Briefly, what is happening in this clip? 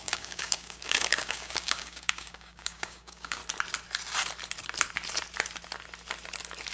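Gift wrapping paper crinkling and rustling as it is handled and unwrapped, in irregular crackles.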